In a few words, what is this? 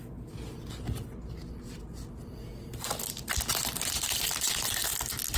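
card pack wrapper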